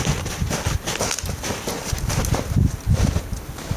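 Footsteps of two people walking through snow: irregular soft thuds, with a couple of sharper clicks just over a second in.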